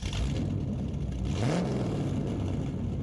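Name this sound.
engine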